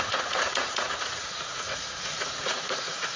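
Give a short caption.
Fire-heated rocks hissing and steaming in a plastic bucket of water, bringing it toward a boil in stone boiling.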